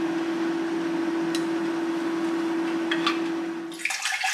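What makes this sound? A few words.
cooking pot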